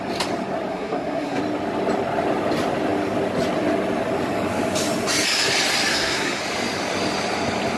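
Passenger train running slowly, heard from an open coach door: a steady rumble of wheels on rail with faint squealing tones and occasional clicks. A sudden loud hissing rush comes about five seconds in and fades over a second.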